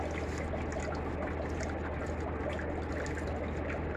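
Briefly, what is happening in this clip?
Water trickling and bubbling in an axolotl aquarium over the steady low hum of its pump.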